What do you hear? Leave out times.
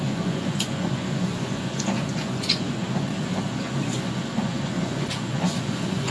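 A steady low hum, with scattered soft clicks and crackles of chewing and of roast chicken being torn apart by hand.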